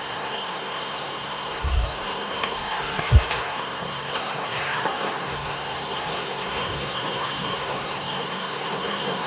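Steady whirring hum of an appliance motor or fan, with a few soft low knocks; the loudest knock comes about three and a half seconds in.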